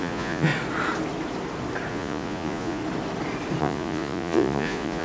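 A steady low hiss with a few faint gulps and handling sounds as eggnog is drunk from a carton.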